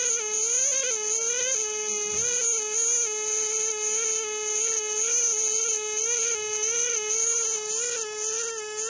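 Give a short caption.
Pneumatic air scribe buzzing at a high steady pitch with a strong hiss of air, chipping the rock matrix away from a trilobite fossil.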